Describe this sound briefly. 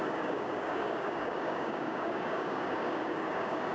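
R62A subway car running steadily at speed through a tunnel, heard from on board: a continuous even noise of wheels on rail and the moving car.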